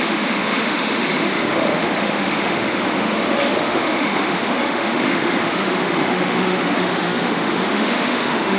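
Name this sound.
traffic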